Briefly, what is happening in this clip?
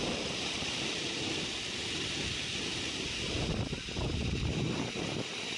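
Zipline ride.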